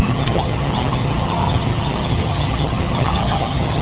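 Steady low outdoor rumble, such as wind on the microphone or water running through a weir, with a brief voice sound right at the start and no distinct splash.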